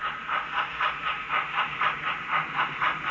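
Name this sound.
model train sound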